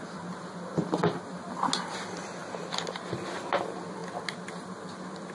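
A few short clicks and knocks as a brass coupler, PEX pipe and a crimp tool are handled, the loudest about a second in, over a steady low hum.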